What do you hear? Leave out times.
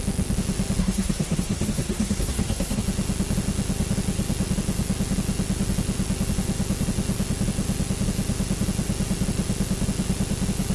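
Steady rough low buzz with hiss and a thin, constant high whine: the playback noise of a blank, unrecorded stretch of videotape.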